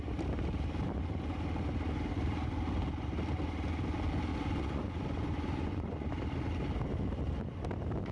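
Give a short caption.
Hero Xpulse 200's 200 cc single-cylinder engine running steadily as the motorcycle is ridden slowly along a dirt track.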